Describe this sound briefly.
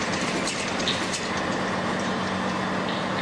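Diesel machinery running in a fishing motor ship's engine room.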